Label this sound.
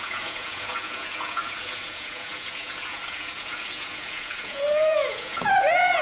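toilet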